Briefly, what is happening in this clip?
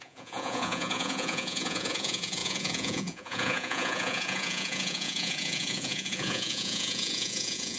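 A turning gouge cutting into a spinning walnut log on a wood lathe: a continuous scraping, rasping cut as the log is rough-turned round.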